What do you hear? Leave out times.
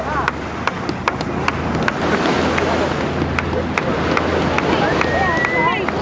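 Water rushing and splashing along the hull of a boat under way, with wind on the microphone and many sharp ticks.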